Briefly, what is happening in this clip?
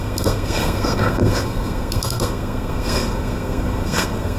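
Irregular, sparse clicks and taps of a computer keyboard and mouse, a few at a time with pauses between, some in quick pairs. A steady low hum runs under them.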